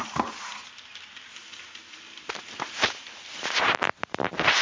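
A styrofoam packaging tray with plastic-wrapped parts being handled and turned over: a few scattered knocks, then dense crinkling and rustling from about three and a half seconds in.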